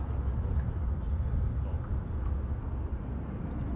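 Steady low rumble, strongest in the deep bass and fluttering slightly in level, with no clear single event.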